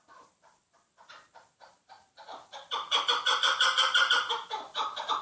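Chukar partridge calling: short clucking notes, faint and spaced out at first, quicken and grow loud about two and a half seconds in into a rapid, repeated chattering call.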